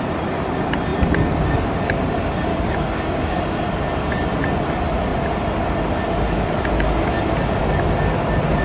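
Euro Cargo Rail diesel freight locomotive passing close with its train, a steady rumble of engine and wheels on rails, with a few sharp clicks over the rails.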